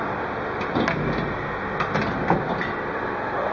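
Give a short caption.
Automatic CO2 cylinder filling machine running: a steady mechanical noise with irregular sharp clicks and knocks as the filling heads handle the cylinders.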